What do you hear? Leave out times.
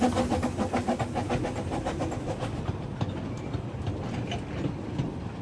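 Quarry Hunslet 0-4-0 saddle-tank steam locomotive bringing its train in.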